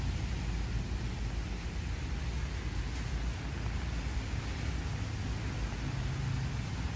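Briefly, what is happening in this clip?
Steady road traffic on wet roads: a low engine rumble under an even hiss of tyres on wet tarmac.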